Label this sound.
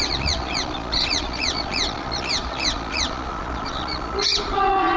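bird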